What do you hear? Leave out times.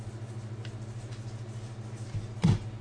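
Foil wrapper of a baseball card pack crinkling and tearing as it is opened by hand, in two bursts.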